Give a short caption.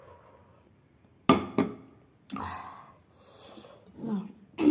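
A woman coughing several times and clearing her throat, with breathy, strained sounds.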